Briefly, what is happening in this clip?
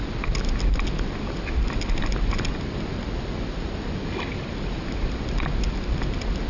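Kayak being poled through shallow water with a push pole.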